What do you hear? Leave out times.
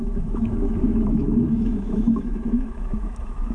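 Water sloshing and splashing against a waterproof action camera at the surface, with sharp clicks of droplets and ripples hitting the housing. After a short quiet dip the camera goes under, and the sound becomes a dense, muffled underwater rumble with bubbling from the diver's scuba exhaust.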